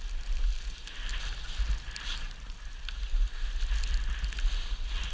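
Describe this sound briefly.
Wind buffeting an action camera's microphone during a downhill ski run, with the skis' edges scraping and hissing over firm, slick snow, swelling through the turns.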